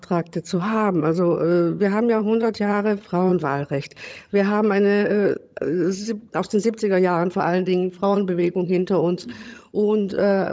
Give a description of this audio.
we are joining Slavi as she enters the office of Maresa Feldmann in the city hall of Dortmund. Maresa Feldmann represents a city office which promotes parity for women. She introduces herself and discusses with Slavi the importance and responsibilities of her job... "women had to asked their husband if they wanted to take up a job... it's all not so long ago...", the recording was produced during a three weeks media training for women in a series of events at African Tide during the annual celebration of International Women’s Day.